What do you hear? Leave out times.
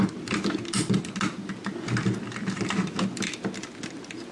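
Hard plastic parts of a vintage G1 Weirdwolf Transformers figure clicking and knocking as it is transformed by hand from wolf to robot mode. The clicks are faint and irregular.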